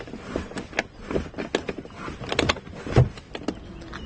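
Irregular clicks, knocks and light rattles of gear being handled, with one louder knock about three seconds in.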